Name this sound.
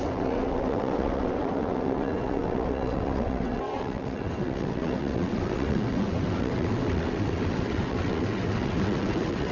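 freight train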